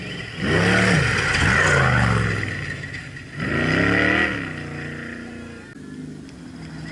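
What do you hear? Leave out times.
Off-road desert race trucks (Trophy Trucks and Class 1 racers) speeding past one after another on a dirt course. Their engines rev up and fall away with each pass. There are about six passes.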